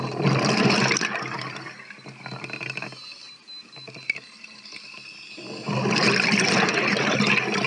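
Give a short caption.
A scuba diver breathing through a regulator underwater.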